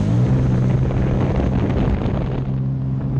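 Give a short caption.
Sea-Doo personal watercraft running at speed, its engine note over the rush of spray, with wind on the microphone. The engine pitch falls and climbs again several times as the throttle changes.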